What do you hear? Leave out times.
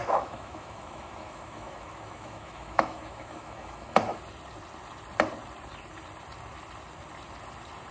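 Chicken pieces frying in a pan: a steady sizzle with sharp clicks scattered irregularly over it, about fifteen, some in quick pairs.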